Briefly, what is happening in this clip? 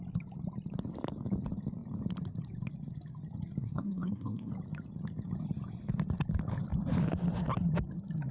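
Muffled underwater sound: a continuous low rumble with bubbling and many small knocks and scrapes of handling.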